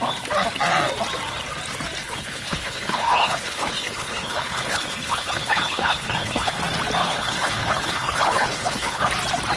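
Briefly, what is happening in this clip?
Muscovy ducks and chickens feeding together at a trough.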